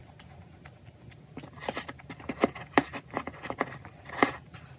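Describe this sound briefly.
A knife and fork cutting into a homemade strawberry cream tart with a crumbly crust. A few faint clicks.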